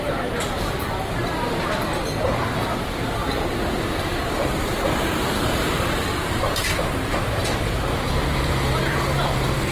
花壇公有市場, Huatan Township - in the public market
Walking in the public market
18 March 2017, ~11:00